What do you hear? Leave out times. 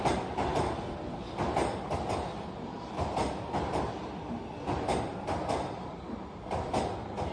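Subway train running past along an underground platform: a steady rumble with sharp wheel clacks over the rail joints, coming in uneven groups.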